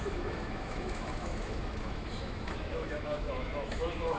Minquan West Road Station, Taipei City - in the MRT stations